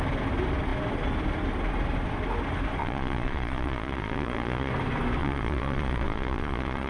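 Slow street traffic: vehicle engines running with a steady low rumble and road noise.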